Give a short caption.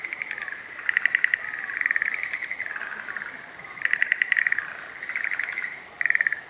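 Schlegel's green tree frogs calling.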